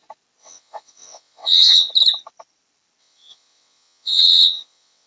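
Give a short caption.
Katydid calling.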